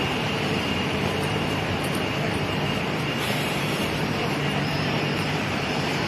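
Steady low rumble of city traffic and machinery hum, unbroken throughout.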